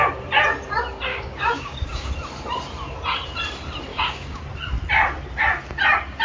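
Beagle barking in a quick, steady series of short barks, about two a second, easing off a little in the middle and picking up again near the end.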